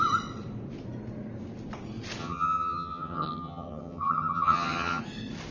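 Blue-fronted Amazon parrot whistling: a quick warbling trill at the start, a held whistle about two and a half seconds in, and another warbling trill a little after four seconds.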